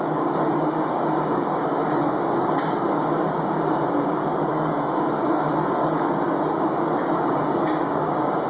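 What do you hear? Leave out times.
Steady, loud rush of air from a hose-fed spray gun spraying finish onto wooden boards in a spray booth, with a few faint ticks.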